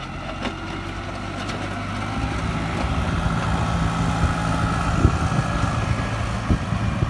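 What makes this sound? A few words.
tractor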